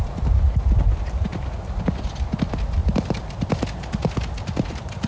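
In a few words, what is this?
horse hooves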